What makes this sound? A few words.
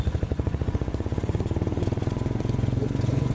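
motorcycle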